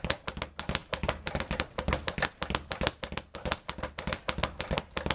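Leather speed bag being punched in the 'linking' technique, rebounding off its wooden rebound board in a fast, continuous, even run of knocks.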